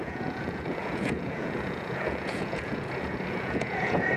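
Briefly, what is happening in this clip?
Wind rushing over the microphone of a camera riding on a slowly moving bicycle, with road noise and a few sharp clicks.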